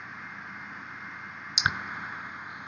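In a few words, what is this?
computer mouse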